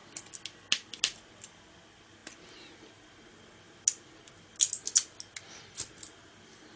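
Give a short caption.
Small hand tools clicking and snipping at the metal tabs of a laptop battery's flat lithium cells: scattered sharp clicks.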